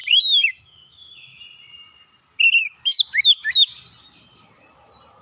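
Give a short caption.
Oriental magpie-robin (kacer) singing.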